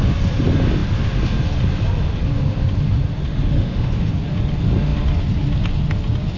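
Wind buffeting the microphone, a dense low rumble that runs on unbroken, with people's voices faintly in the background.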